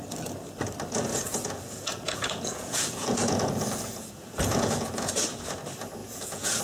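Metal scraping and clicking as an AR-15 barrel is twisted and pushed by hand into the front of the upper receiver to line up and seat its alignment pin, with one sharp knock about halfway through.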